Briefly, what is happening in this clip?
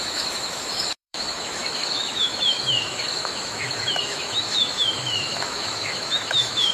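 Steady high trilling of insects throughout.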